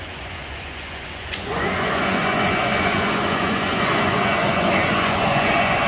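Ryobi 800 W electric blower-vacuum switched on with a click about a second in. Its motor spins up within a fraction of a second into a steady whooshing whir, with a faint high tone running through it.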